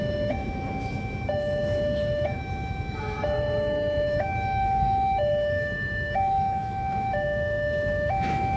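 Railway level-crossing warning alarm sounding a two-tone hi-lo, switching pitch about once a second. Under it runs the low rumble of a passing train of fuel tank wagons.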